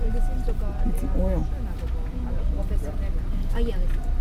cologne, main station, in the train before leaving
recorded june 6, 2008. - project: "hasenbrot - a private sound diary"